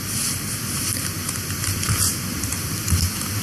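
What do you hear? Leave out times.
Typing on a computer keyboard: irregular keystrokes in short clusters as an email address is entered into a form, over a faint steady hiss.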